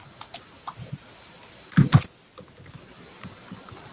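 Computer keyboard typing: scattered soft key clicks, with three sharper clicks in quick succession about two seconds in.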